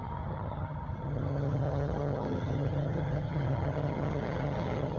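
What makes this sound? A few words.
vehicle engine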